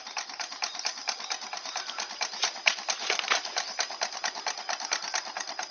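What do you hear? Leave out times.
Homemade Stirling engine, with an aluminium soft-drink-can displacer, running: its crank and linkage tick in a fast, steady rhythm.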